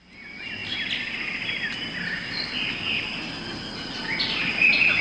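Tropical forest ambience fading in: several birds chirping and whistling in overlapping calls over a steady, high-pitched insect drone.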